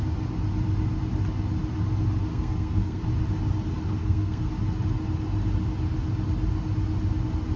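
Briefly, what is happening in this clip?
Cabin noise inside a Boeing 757 on the ground with its jet engines at idle: a steady low rumble with a constant hum over it.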